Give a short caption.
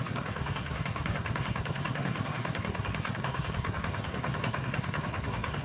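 Two-wheel walking tractor's single-cylinder diesel engine running steadily with an even, rapid beat as it ploughs through a wet rice paddy.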